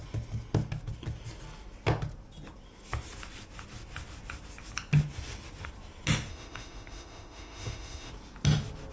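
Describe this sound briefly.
Hand food preparation on a kitchen board.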